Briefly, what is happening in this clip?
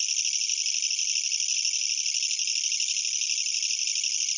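A Mecopoda niponensis katydid (철써기) singing: one unbroken, high-pitched, dense buzzing trill that holds steady without pause.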